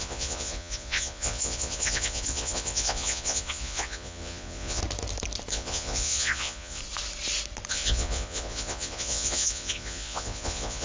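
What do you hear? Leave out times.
Long fingernails tapping and scratching on a hard floor: many quick, irregular clicks mixed with short scratchy rustles.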